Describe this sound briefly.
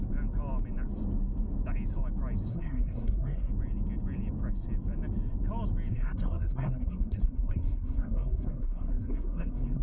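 A man talking over the steady drone of the Porsche 718 Cayman GT4 under way, heard inside the cabin: engine and road noise from its mid-mounted, naturally aspirated 4.0-litre flat-six.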